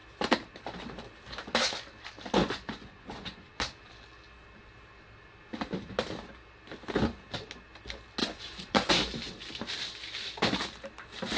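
Rummaging through a clutter of small hobby parts in search of M2 standoffs: irregular clicks, clatters and rustles, with a lull of about two seconds partway through.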